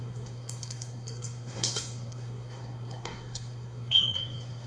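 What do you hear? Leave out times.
Scattered sharp clicks and cracks of crab legs and shellfish being eaten by hand, over a steady low hum.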